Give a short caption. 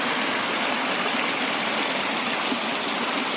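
Small woodland waterfall and creek rushing over rocks: a steady, loud rush of water that grows a little louder as the microphone moves close to the falling water.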